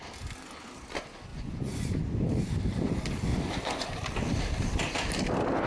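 Downhill mountain bike setting off and picking up speed: from about one and a half seconds in, a loud, steady rumble of tyres over the rough trail, with wind buffeting the rider-mounted camera's microphone. Clicks and rattles of the bike come through over it.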